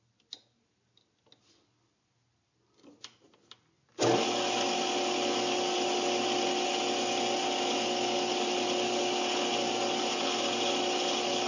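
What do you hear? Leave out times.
A few faint clicks.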